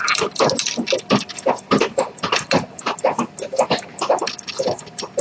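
Zenith pocket watch's lever escapement ticking steadily, about five ticks a second, with lower clicks of the hinged case lid being handled and one sharper click about half a second in.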